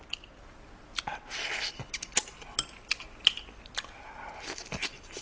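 Close-miked eating of braised chicken stew: chewing and mouth smacks heard as a string of short sharp clicks, with a few brief wet smears of sound.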